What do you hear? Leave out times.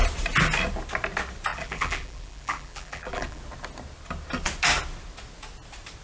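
Eurasian magpies close to the microphone.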